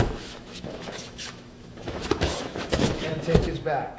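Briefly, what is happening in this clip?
Shoes stepping and scuffing on foam grappling mats and bodies thudding together during a body-tackle takedown drill. It comes as a series of short thuds.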